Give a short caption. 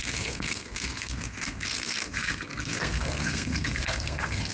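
Irregular rustling and crackling, a dense run of small uneven clicks with a faint hiss behind them.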